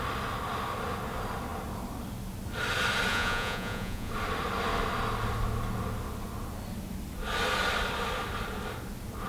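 A man breathing slowly and deeply, in and out, in long airy breaths of a couple of seconds each with brief pauses between them.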